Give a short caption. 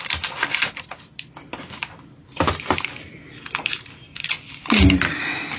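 Wired earphones being handled: taken out of a small cardboard box and their cord unwound, with light rustling and scattered clicks of the plastic earbuds and cord.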